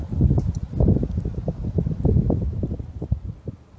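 A run of irregular low thumps and knocks over a low rumble, dying away and stopping at about four seconds.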